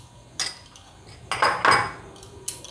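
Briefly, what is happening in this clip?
A metal spoon clinking and scraping against a glass mixing bowl as chicken pieces are stirred in a thick marinade, a string of short, irregular clicks.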